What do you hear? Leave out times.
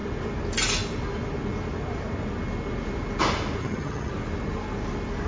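Steady roar of a glassblowing studio's gas-fired glory hole and furnace with its ventilation fan.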